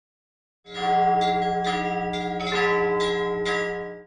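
Church bells ringing: after about a second of silence, a quick run of about seven bell strikes, roughly two a second, sounding over a deep, held bell tone.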